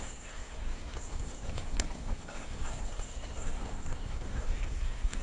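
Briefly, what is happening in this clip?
Mountain bike rolling down a dirt forest trail: tyre noise over dirt and leaves with frequent small clicks and rattles from the bike.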